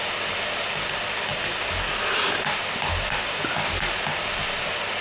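Scattered sharp clicks from a computer mouse and keyboard, some in quick pairs, as faces are selected one at a time, over a steady low hiss.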